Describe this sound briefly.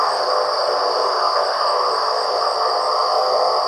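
Night insects chirring steadily in grass, with a higher cricket chirp repeating at an even rate over the top.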